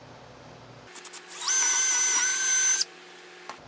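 Handheld power drill boring a bolt hole through the pine frame of a cornhole board, guided by the leg: a steady high motor whine about a second and a half long that stops abruptly.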